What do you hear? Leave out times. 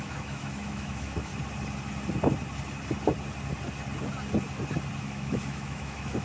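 Engine of a wooden fishing boat running steadily under way, a low hum.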